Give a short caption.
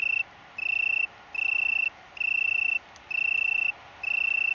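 Male Italian tree cricket (Oecanthus pellucens) singing.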